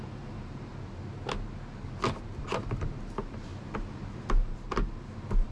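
A string of sharp knocks and clicks, the two loudest near the end, as parts are handled inside a machine cab, over a steady low hum.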